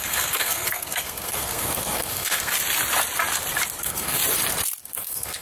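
Small wood campfire crackling, with frequent sharp pops as the kindling and feather sticks on a parallel fire lay burn.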